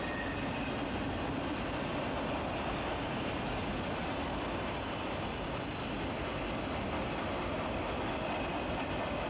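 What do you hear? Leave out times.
Norfolk Southern freight train's autorack cars rolling past with a steady, loud noise of steel wheels on rail.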